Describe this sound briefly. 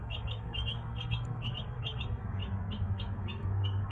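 Backyard birds chirping in quick runs of short repeated notes throughout, over a steady low rumble.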